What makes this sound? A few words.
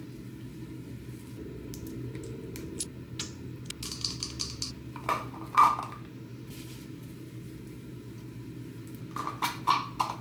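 skincare bottle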